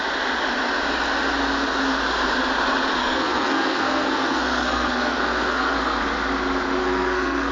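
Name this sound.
thunder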